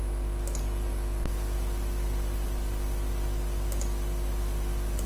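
Computer mouse and keyboard clicks while closing windows: one loud sharp click about a second in, and a few faint clicks after it, over a steady low electrical hum.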